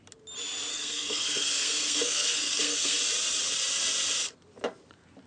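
Power drill with a universal socket running steadily for about four seconds as it unscrews a curved cup hook from a block of wood, then stopping. A light click follows.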